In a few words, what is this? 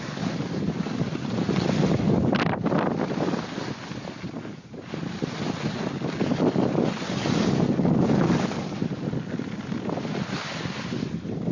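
wind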